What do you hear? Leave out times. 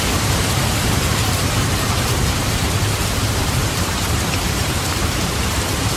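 Heavy downpour of rain falling steadily, with thunder.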